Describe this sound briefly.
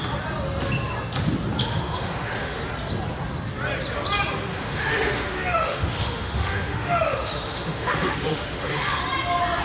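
A basketball bouncing on a hardwood gym floor during play, under steady indistinct crowd chatter from the bleachers.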